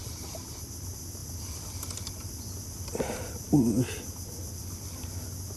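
Steady high-pitched insect drone, with a short splash and a brief wordless voice about three to three and a half seconds in, as a fish takes the bait and pulls the line into a swirl on the water.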